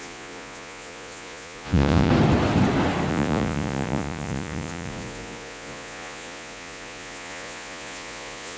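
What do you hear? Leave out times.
Heavy rain falling steadily in a kalbaishakhi (nor'wester) storm.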